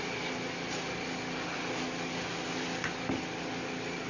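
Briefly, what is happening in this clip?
Steady hum of a running motor or appliance, with several low held tones under a light hiss.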